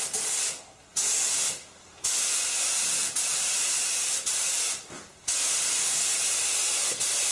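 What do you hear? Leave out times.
Compressed-air gravity-feed spray gun spraying primer, a steady hiss of air and atomised paint. It breaks off briefly several times as the trigger is let go between passes.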